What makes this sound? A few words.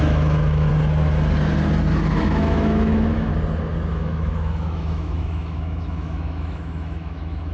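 vehicle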